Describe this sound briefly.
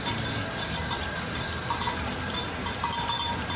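Steady high-pitched insect chorus from the garden.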